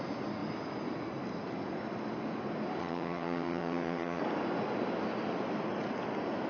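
Shinkansen bullet train departing the platform: a steady rushing rumble of the train running out of the station, growing slightly louder partway through.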